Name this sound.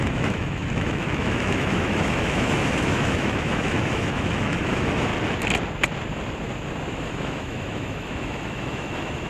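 wind noise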